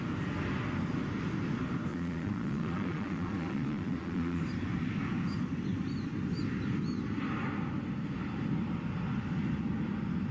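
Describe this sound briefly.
Jet engines of a LATAM Airbus A321 running on the runway.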